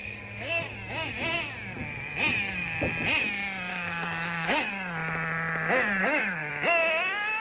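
Novarossi 2.5 nitro engine in a Losi LST RC truck idling between a series of quick throttle blips, each a sharp rise in pitch that drops straight back. Near the end a longer rev falls away slowly.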